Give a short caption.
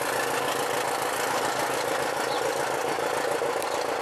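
Class 205 'Thumper' diesel-electric multiple unit's English Electric diesel engine throbbing as the train pulls away.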